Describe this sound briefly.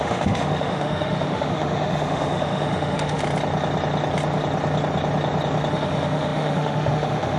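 Detroit Diesel Series 60 diesel engine of an MCI D4000 coach heard from inside the bus, running steadily.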